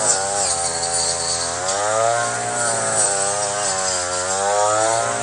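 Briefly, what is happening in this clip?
Brush cutter's small petrol engine running as it cuts grass, its engine speed rising and falling over and over as the operator works the throttle through the growth.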